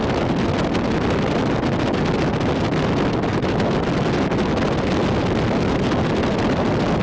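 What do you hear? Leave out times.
A motorboat running at speed across a lake, heard as a loud, steady rush of wind buffeting the microphone over the engine and the hull on the water.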